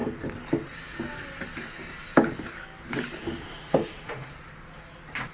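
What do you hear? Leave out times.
Wooden pestle knocking in a wooden mortar while a metal spoon scrapes and stirs the chili paste. The knocks come irregularly.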